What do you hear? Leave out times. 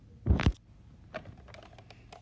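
Nerf blaster being handled and reloaded: scattered plastic clicks and rattles.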